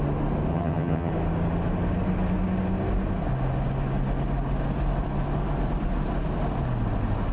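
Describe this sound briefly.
Chevy S-10 pickup's engine heard from inside the cab as the truck pulls away.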